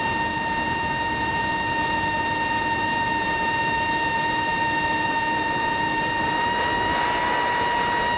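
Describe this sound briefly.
Quadcopter drone's propellers and motors whining steadily at a high pitch over a hiss of rushing air, heard from the drone's own onboard camera.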